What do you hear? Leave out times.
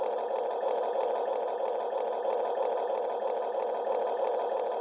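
Steady whir of a Huina RC construction toy's small electric motors and gearing running continuously.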